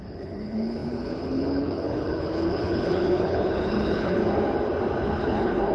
Soundscapes > Urban
Tram passing Recording 12
Trains, Rail, Tram